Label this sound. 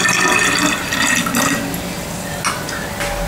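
liquid pouring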